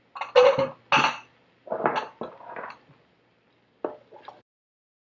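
Raw diced potatoes tipped from a metal bowl into a stainless steel pot, the pieces clattering in several bursts over about three seconds. A few short spoon knocks against the pot follow near the end.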